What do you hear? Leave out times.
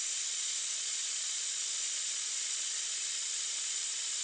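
Steady hiss of a mist coolant nozzle spraying the spinning workpiece on a 9x20 benchtop CNC metal lathe.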